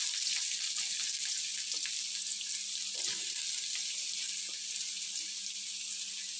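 Sliced onions and chopped garlic sizzling in hot oil in a pan, a steady frying hiss with small crackles that gradually eases.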